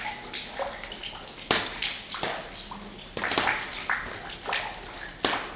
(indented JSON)
{
  "title": "Nida, Lithuania - Abandoned Hotel",
  "date": "2016-08-01 20:38:00",
  "description": "Recordist: Raimonda Diskaitė\nDescription: Inside an empty, defunct hotel on a rainy day. Water drops falling into an empty bucket and on the floor. Recorded with ZOOM H2N Handy Recorder.",
  "latitude": "55.31",
  "longitude": "21.00",
  "altitude": "19",
  "timezone": "Europe/Vilnius"
}